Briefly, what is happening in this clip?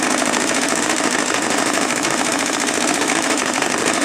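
Four-cylinder, four-stroke model diesel engine with a 7-inch cast-iron block, running steadily with a fast, even stream of firing pulses.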